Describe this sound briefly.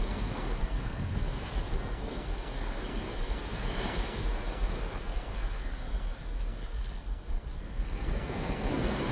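Ocean surf breaking and washing up the beach.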